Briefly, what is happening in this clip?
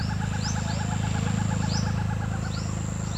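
Woodland bird calls over a steady high insect drone.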